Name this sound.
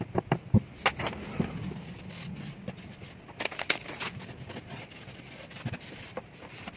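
guitar repair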